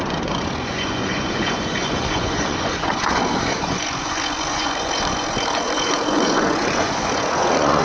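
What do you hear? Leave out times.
Wind rushing over the action camera's microphone together with the tyre noise of a mountain bike rolling fast on a paved road.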